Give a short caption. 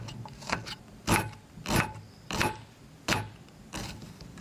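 Cleaver-style kitchen knife chopping onion and green chilli on a wooden cutting board.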